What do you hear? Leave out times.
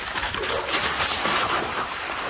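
Splitboard sliding and carving over snow, a hiss that swells and eases with each turn, mixed with wind rushing over the microphone.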